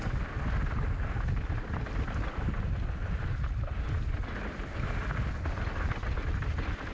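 Wind rushing over the camera microphone on a mountain bike riding a dirt forest trail, with the tyres rolling over dirt and stones and the bike rattling over the rough ground as a steady stream of small ticks.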